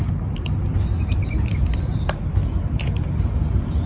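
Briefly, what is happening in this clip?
Steady low outdoor rumble, with short high chirps or clicks scattered over it.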